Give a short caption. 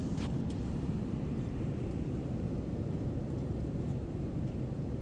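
Steady low rumble of an airliner cabin in flight: engine and airflow noise heard from inside the passenger cabin.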